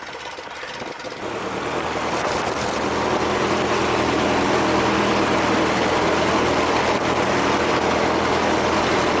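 Stampe SV4B biplane's engine and propeller heard from the open cockpit, running at low power and then, about a second in, opening up over a couple of seconds to a loud, steady full-power run for the takeoff roll on grass.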